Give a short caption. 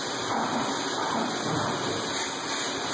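Haas CNC milling machine cutting a metal plate under flood coolant.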